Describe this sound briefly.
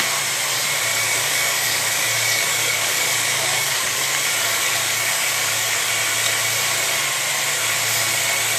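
Lego Technic model running: XL and M motors driving conveyor belts and mechanisms, a steady whirring with a thin high gear whine.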